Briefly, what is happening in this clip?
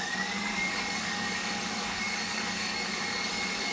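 KitchenAid Professional 600 stand mixer's wire whip beating eggs and sugar at high speed.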